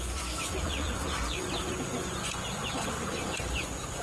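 Chickens calling softly: a continuous run of short, high, falling peeps, with a few faint clicks.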